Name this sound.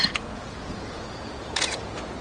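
electric motor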